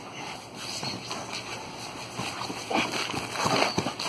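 Padded practice spears knocking together and feet scuffling on grass, a string of irregular soft knocks that grows busier and louder toward the end as the fighters close in.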